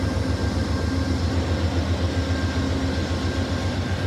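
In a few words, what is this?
diesel locomotive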